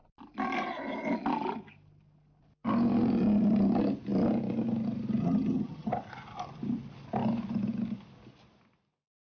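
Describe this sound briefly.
A tiger roars.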